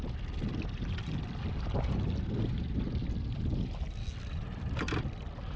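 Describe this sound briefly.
Mercury outboard motor running steadily at trolling speed, keeping the boat moving forward while a hooked flathead is played beside it. Short splashes come from the fish thrashing at the surface.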